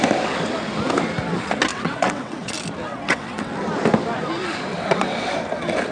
Walking Holme Skate Ramp
Skate boards, BMXers and scooters jumping over a tabletop with a halfpipe at each side.